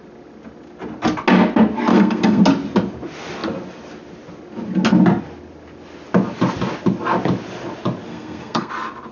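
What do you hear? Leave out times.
Cordless DeWalt drill-driver taking screws out of the underside of a countertop.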